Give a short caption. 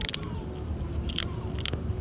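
Kitten chewing dry cat kibble.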